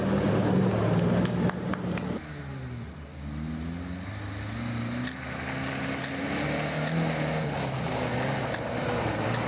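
Suzuki Samurai 4x4 engine working hard as the vehicle drives through deep mud. After a cut about two and a half seconds in, another Samurai's engine comes along a dirt track, its pitch dipping and then climbing as it accelerates toward the listener.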